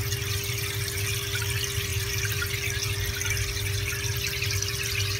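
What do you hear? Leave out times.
Aquarium filter and air line running: a steady trickle of water with a constant hum.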